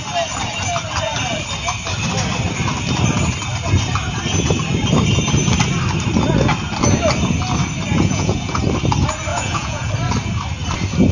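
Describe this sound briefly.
Several horses' hooves clip-clopping at a walk on a stone-paved street, many irregular strikes overlapping, with people talking around them.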